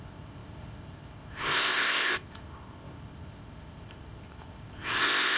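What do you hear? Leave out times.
Rushing, breathy air of someone vaping on a Geekvape Griffin 25 Mini rebuildable tank, drawing through its bottom airflow with the top airflow closed.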